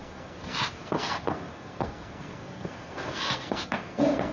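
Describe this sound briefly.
Youtiao dough being worked by hand on a wooden board: irregular sharp knocks and taps with rubbing and scraping between them.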